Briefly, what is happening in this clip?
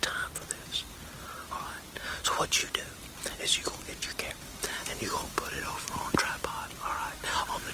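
A man whispering close to the microphone, speaking continuously in a low voice.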